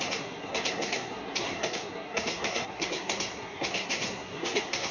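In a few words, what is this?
train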